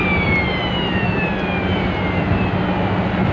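A siren sounds one wail: its pitch peaks at the start, then falls slowly over about three and a half seconds, over a steady low hum.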